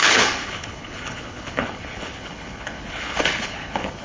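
Hands handling a soft camera pouch and a small camcorder in thin white packing wrap: a brief burst of rustling at the start, then faint rustles and a few soft clicks.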